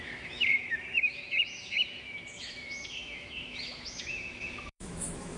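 Birds chirping in quick, repeated calls that sweep up and down in pitch, cutting off suddenly about four and a half seconds in.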